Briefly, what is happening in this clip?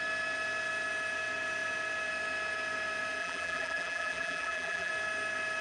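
Steady machine whine of a helicopter heard from on board: several held tones over an even hiss, unchanging throughout.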